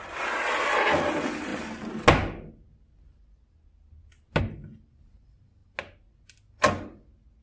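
A rough scraping, sliding noise for about two seconds that ends in a sharp knock, then three short sharp clacks as a rusty steel knife blade and its round metal guard are set down on a plastic tray.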